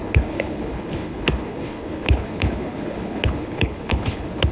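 Stylus tip tapping on a tablet's glass screen as lines and digits are drawn: about a dozen short, sharp taps, irregular at first and coming faster near the end.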